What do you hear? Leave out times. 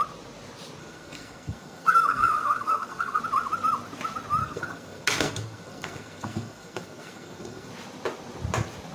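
A person whistling in four short phrases, the first two as gliding notes and the last two as quick warbling trills.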